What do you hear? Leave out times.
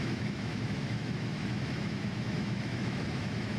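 Steady cabin noise inside a Boeing 787-8 airliner in flight: a constant deep rush of engine and airflow noise that does not change.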